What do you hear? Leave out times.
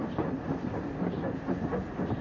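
00 gauge Dapol model of a Stroudley Terrier 0-6-0T steam tank engine hauling a train of goods vans along the track, with a steady run of rapid ticks and rumble from the wheels and motor.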